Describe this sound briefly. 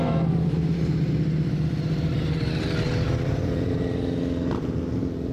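Sport motorcycles riding past with their engines revving.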